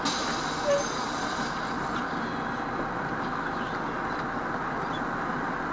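Steady road and engine noise of a moving vehicle, picked up by a dashcam inside the cab, with a short knock about a second in.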